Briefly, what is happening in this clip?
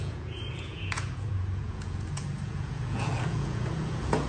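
Scattered light clicks and knocks of a broken, rusty cordless drill's housing and battery pack being handled and set against a metal worktop, over a steady low hum.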